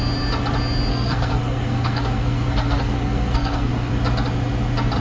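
Computer keyboard keys clicking in small clusters of two or three, about every three-quarters of a second, over a steady low electrical hum.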